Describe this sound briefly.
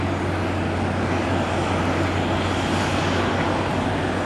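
Jet aircraft noise on an airport apron: a steady rush of engine noise with a low hum underneath.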